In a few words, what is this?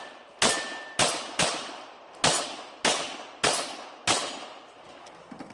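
gunshot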